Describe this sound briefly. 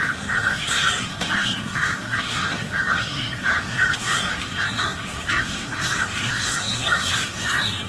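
A large flock of blackbirds calling at once: a dense, continuous chatter of many overlapping calls.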